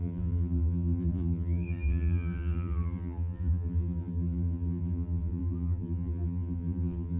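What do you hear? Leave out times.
Steady low rumble of a Boeing 737 MAX 8's passenger cabin under way, the drone of engines and airflow.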